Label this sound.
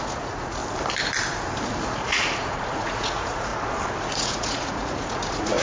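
spray paint can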